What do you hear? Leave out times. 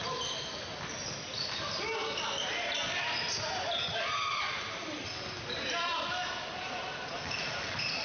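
Basketball game in a large, echoing gym: a basketball bouncing on the hardwood floor, with players' voices calling out.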